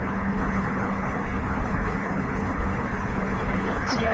in aereo da Palermo a Milano stiamo cominciando la disceda per Linate.(Romanlux) edirol r-09hr